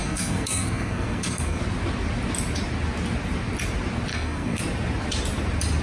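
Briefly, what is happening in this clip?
Eating sounds: chopsticks clicking against a small bowl.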